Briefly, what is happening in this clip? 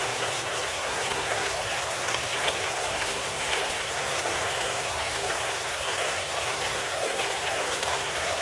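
Steady running water of a stream, an even rushing and trickling that does not change, used as the background bed of a subliminal audio track.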